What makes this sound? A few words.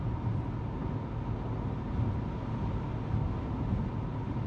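car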